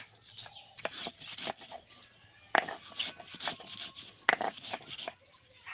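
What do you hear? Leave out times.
Spices being ground on a flat stone slab with a hand-held grinding stone.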